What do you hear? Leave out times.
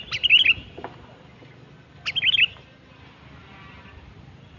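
Sooty-headed bulbul (kutilang) calling.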